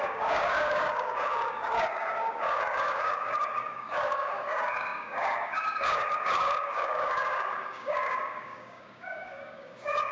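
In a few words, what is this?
dog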